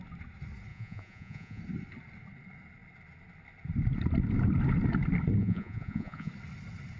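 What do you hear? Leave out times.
Scuba diver's exhaled bubbles gushing from the regulator, heard underwater through a camera housing.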